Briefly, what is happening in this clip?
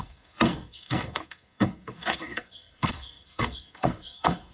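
Axe hewing a pine board by hand.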